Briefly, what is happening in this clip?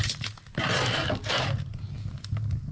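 Wood fire burning in a small steel stove firebox, with rustling and crackling as wood and bark are handled and fed in through the open door.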